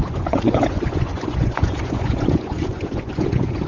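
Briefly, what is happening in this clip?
Kayak paddle strokes through canal water: splashing and dripping off the blades, with scattered sharp clicks and knocks.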